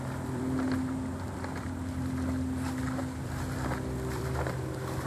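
Steady low machine hum holding a few low tones, with wind noise over it.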